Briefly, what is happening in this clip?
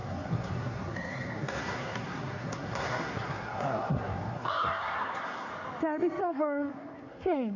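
A badminton rally: rackets hit the shuttlecock with a few sharp cracks over steady hall and crowd noise. It ends with players' shouts as the point is won.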